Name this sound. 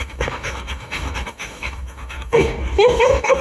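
dog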